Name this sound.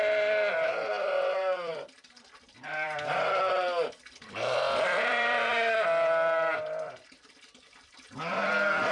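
sheep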